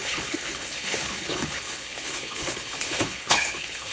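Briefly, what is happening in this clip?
Chicken drumsticks and chopped onion frying in a metal pot.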